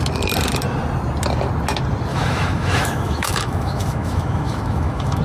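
Light rustling and a few short clicks as a gloved hand works a loosened oil drain plug out of the oil pan by hand; the sharpest clicks come about two and three and a half seconds in.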